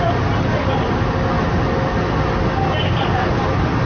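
Steady low rumble and hum of a Taipei Metro C301 train standing at a station with its doors open, with a faint steady tone and a faint murmur of voices in the background.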